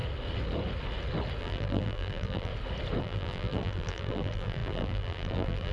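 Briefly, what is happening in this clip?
Motorcycle engine running steadily at cruising speed, with wind rushing over the microphone.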